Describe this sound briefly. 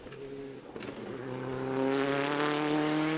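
Rally cars passing one after another at speed on a gravel stage, about five passes. Each engine note climbs hard as the car approaches and drops away as it passes, over the rush of tyres and thrown gravel.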